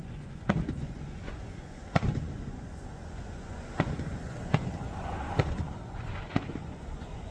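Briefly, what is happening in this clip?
Aerial fireworks display.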